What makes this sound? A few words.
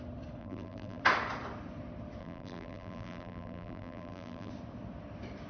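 room tone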